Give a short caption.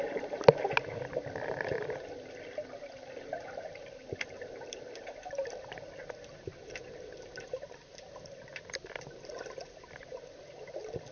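Muffled underwater sound of water moving around a submerged camera as a swimmer moves through it.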